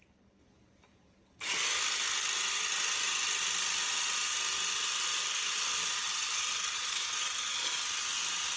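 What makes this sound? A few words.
hand mixer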